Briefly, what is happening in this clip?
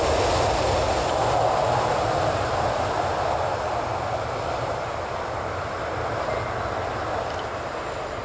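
Boeing 737-800's CFM56 turbofan engines running at taxi power as the jet rolls past close by: a steady jet rumble with a high whine that falls slightly in pitch.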